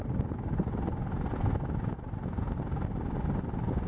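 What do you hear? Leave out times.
Leslie Locke Summerset ceiling fan running, heard close up beneath its spinning blades: the downdraft buffets the microphone with a loud, uneven low rumble.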